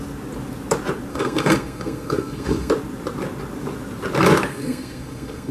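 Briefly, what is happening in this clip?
A handful of short soft knocks and rustles from a makeup powder brush being handled and swept over the face.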